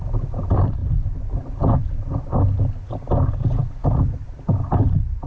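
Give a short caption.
Water slapping and splashing against a stand-up paddleboard in light chop.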